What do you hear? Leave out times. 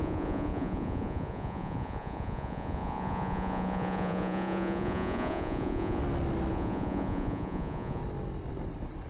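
Aprilia Tuono V4R's V4 engine through an Ozdany aftermarket exhaust, heard onboard at speed with heavy wind rush on the microphone.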